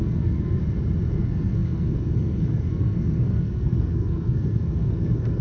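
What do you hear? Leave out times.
Boeing 777-200's Pratt & Whitney PW4000 turbofan engines at takeoff thrust, heard from inside the cabin: a loud, steady deep rumble with faint high tones, through the takeoff roll and liftoff.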